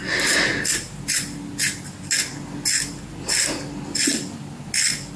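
A pencil being sharpened: a run of short rasping scrapes, about two a second, with the first one a little longer.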